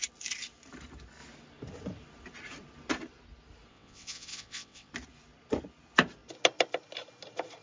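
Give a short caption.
Kitchen knife cutting watermelon, the blade tapping and knocking on the cutting board in scattered sharp clicks, with watermelon rinds dropped into a plastic basin.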